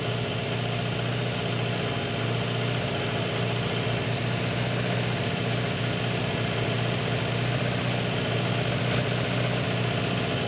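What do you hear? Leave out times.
Turbocharged petrol car engine converted to run on diesel, idling steadily while it warms up after its first start. It lacks the usual diesel rumble.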